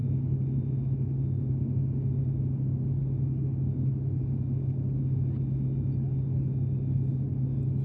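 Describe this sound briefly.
Steady cabin drone of a turboprop airliner in cruise: a loud, even low hum from the propellers and engines with faint high whines above it.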